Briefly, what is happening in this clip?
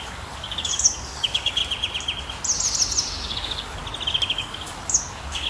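Small songbirds singing.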